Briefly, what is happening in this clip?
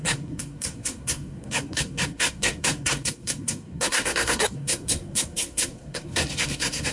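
Plastic model-kit parts being clipped from the runner with hobby nippers: a quick run of sharp plastic snips.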